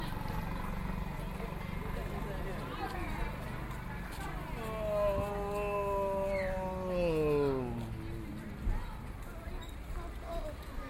Fangbang Road, Shanghai - in the old district
Walk across the road in the old district, Binaural recording, Zoom H6+ Soundman OKM II
Shanghai, China, 29 November 2013, 16:45